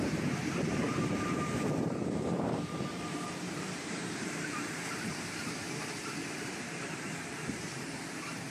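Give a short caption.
Rubber-tyred Santiago Metro Line 1 train running away into a tunnel.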